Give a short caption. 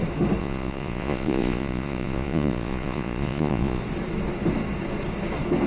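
Moving train heard from on board: the wheels rumble steadily on the rails, with irregular knocks and clacks.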